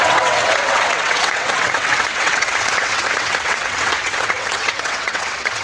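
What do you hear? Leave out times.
Audience applauding.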